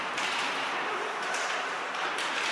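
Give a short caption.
Ice hockey play in a rink: several sharp knocks from sticks and puck, over a steady din of arena noise.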